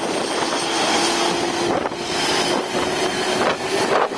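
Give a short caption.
Boeing 747-400's four jet engines running.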